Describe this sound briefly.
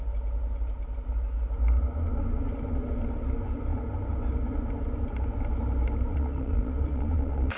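Boat engine running steadily at low speed.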